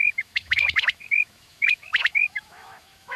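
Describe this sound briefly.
Common quail calling over and over: a steady string of short, harsh notes mixed with quick, clear whistled notes.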